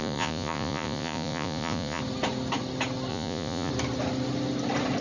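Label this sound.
tapping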